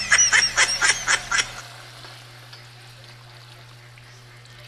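Water glugging out of the narrow neck of a vacuum flask into a pot of sautéed chicken: a quick run of gurgling glugs for the first couple of seconds, then a quieter, steady pour.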